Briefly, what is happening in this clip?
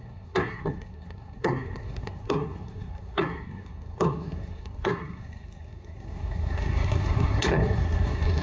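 Hammer blows on a steel truck wheel to knock a stuck wheel loose from the hub.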